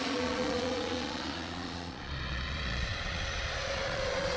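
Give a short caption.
Radio-controlled scale MD 600N helicopter in flight.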